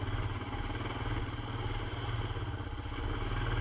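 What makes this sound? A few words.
ATV engine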